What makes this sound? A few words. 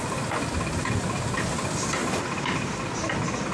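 rain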